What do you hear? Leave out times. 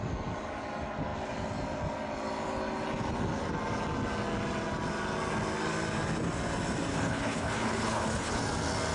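Paramotor engines and propellers droning overhead as powered paragliders fly past. The several-toned drone runs steadily and shifts slowly in pitch as they move.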